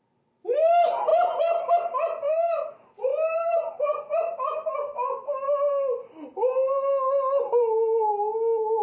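A man's excited, high-pitched falsetto yelling: a rapid string of short whooping cries, about four a second, starting about half a second in, then two long held cries near the end. It is a celebration of pulling a rare autographed card.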